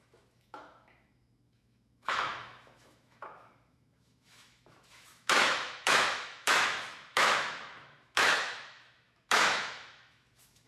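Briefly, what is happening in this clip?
Blows on a wooden pallet as its bottom deck boards are knocked off by hand.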